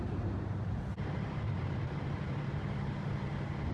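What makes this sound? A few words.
traffic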